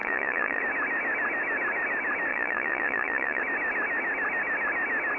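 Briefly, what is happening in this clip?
Weak, noisy slow-scan television (SSTV) signal in Scottie 1 mode, heard from a shortwave receiver in lower sideband: a rapid, endlessly repeating warble of image tones, one scan line after another, buried in steady hiss. The sound is thin and narrow, with no highs.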